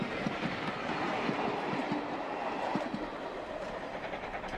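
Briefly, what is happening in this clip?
GWR Manor class 4-6-0 steam locomotive 7828 'Odney Manor' passing under steam with a train of coaches, the wheels clicking over the rail joints.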